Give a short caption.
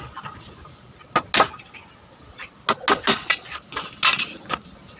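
Hammer tapping small nails into a plywood speaker baffle: irregular sharp knocks, some single and some in quick runs of two or three.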